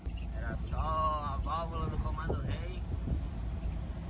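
Truck engine and road noise heard inside the cab while driving: a steady low rumble that gets louder just after the start.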